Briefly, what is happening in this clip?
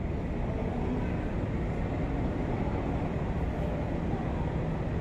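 Steady traffic noise of cars and a coach in a covered pickup lane.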